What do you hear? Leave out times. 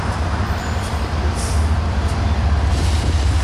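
Several BNSF GE Evolution-series diesel locomotives approaching and passing at the head of a double-stack container train, engines running with a steady deep rumble.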